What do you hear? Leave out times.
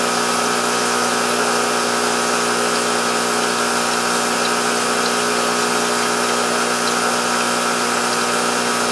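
Low, steady electric hum of running aquarium equipment.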